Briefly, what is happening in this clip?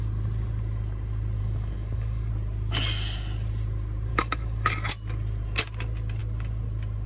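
Scattered metal clinks, knocks and scrapes from a steel floor jack and its handle being positioned and fitted, over a steady low hum.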